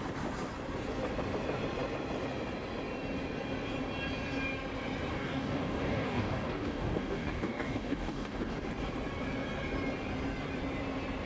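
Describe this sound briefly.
Freight cars loaded with waste containers rolling past at close range: a steady rumble with the clickety-clack of wheels over the rail joints. Thin high wheel squeals come and go over it.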